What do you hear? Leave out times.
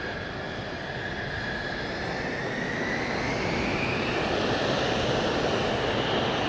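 Mitsubishi F-2 fighter's single F110 turbofan at taxi power: a steady jet whine over a rushing noise.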